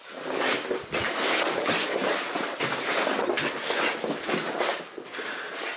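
Footsteps crunching and scuffing over a loose rock and gravel mine floor, a dense irregular run of steps that tails off near the end.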